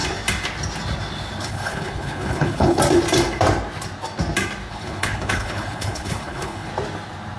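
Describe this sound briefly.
Wooden spoon scraping and knocking against a metal frying pan while sauce is scraped out of it into a stockpot.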